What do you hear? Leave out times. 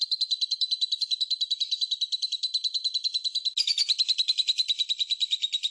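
Eurasian tree sparrows chattering fast and without pause in a fight, as a loud, dense stream of high chirps.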